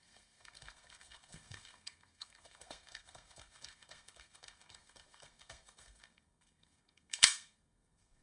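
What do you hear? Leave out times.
Airsoft pistol being drawn from and snapped back into a CTM AAP01 nylon speed holster: about seven sharp plastic clicks as the pistol seats and releases, with lighter rattling clicks between them.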